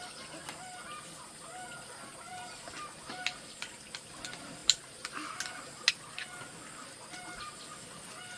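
A metal spoon clinking a few times against a ceramic porridge bowl, the sharpest clinks in the middle. Under it, a bird's short call repeats steadily about twice a second.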